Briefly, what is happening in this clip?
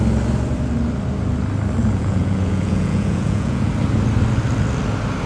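The 2019 Audi RS 5's twin-turbocharged 2.9-litre V6 running.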